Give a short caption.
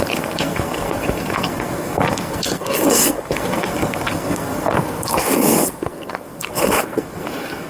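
Close-miked eating of creamy pasta.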